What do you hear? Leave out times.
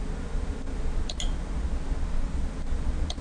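Computer mouse clicks.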